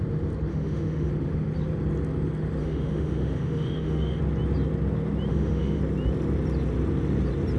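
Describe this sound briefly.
Stand-up jet ski engine running steadily as the craft comes in across the water.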